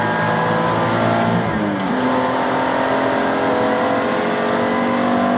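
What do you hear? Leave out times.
BMW Z4 Coupe race car's engine heard from inside the cockpit at racing speed, the revs climbing through the gears and falling under braking and downshifts several times, over wind and road noise.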